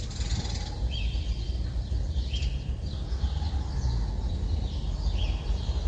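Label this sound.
bird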